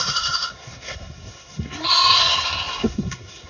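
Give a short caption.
Zwartbles lambs bleating.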